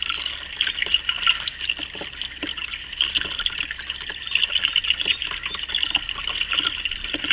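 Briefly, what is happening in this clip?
Water trickling and splashing steadily down a small solar-pumped tiered garden fountain.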